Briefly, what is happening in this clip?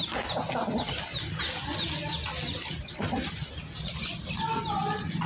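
Chickens clucking softly.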